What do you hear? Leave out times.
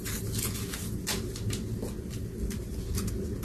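Paper dollar bills rustling and crinkling as they are handled and slipped into a clear plastic envelope in a ring binder, in many short, irregular rustles and taps.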